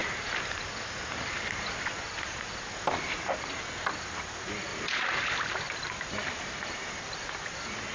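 Scattered footsteps, knocks and scuffs on loose stones and dry grass as a person walks down a rocky bank carrying a landing net, with one louder burst of noise about five seconds in.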